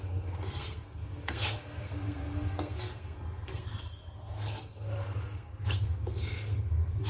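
Metal spatula scraping and stirring wheat and pearl-millet flour around an iron kadhai as it is dry-roasted, in repeated rasping strokes about once a second. A steady low hum runs underneath.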